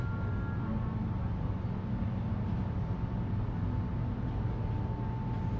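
Steady indoor room noise of a busy buffet hall: a low, even hum with a thin steady whine over it.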